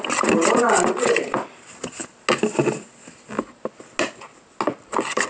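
Scattered sharp knocks and taps of a utensil against a plastic mixing bowl as glue and activator are stirred into slime, a few spread through with a small cluster near the end.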